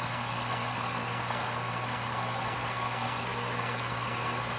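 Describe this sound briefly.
Metal lathe running at a high spindle speed with a fly cutter spinning in the chuck: a steady motor and drive hum with a fixed whine on top. The fly cutter is taking a very light cut.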